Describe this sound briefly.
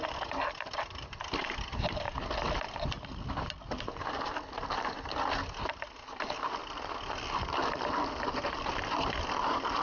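Mountain bike riding fast down rocky dirt singletrack: tyres crunching over dirt and loose stones while the bike rattles steadily.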